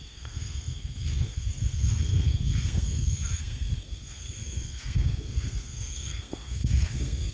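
Low, uneven rumble of the phone's microphone being carried and moved about, with faint insects in the background: a steady high drone and a few short high chirps about once a second.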